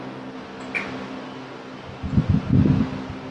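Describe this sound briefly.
Electric fans running with a steady hum and uneven low rumbling pulses.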